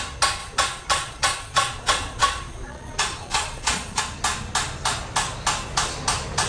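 Steady hammering, sharp blows about three a second, with a short break about two and a half seconds in. A low hum runs underneath.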